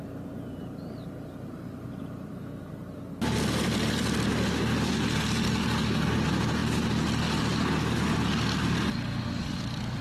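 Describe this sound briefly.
Tor-M2 air-defence vehicle's engine running with a steady hum. The sound cuts abruptly several times between louder and quieter stretches.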